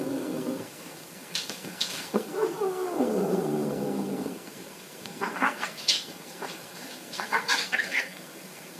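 A cat's long, wavering yowl, falling in pitch, twice: one dying away within the first second, a second of about two seconds starting about two and a half seconds in. Then a few soft clicks and rustles as the animals move against each other on the rug.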